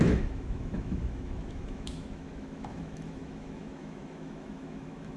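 Small tools and RC truck parts handled on a workbench: a knock just after the start, a sharp click about one and a half seconds in and a fainter tick a second later, over a steady low hum.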